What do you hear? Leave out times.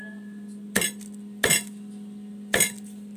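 Kitchenware clinking: about seven sharp, irregularly spaced clinks, the first one ringing briefly, over a steady low hum.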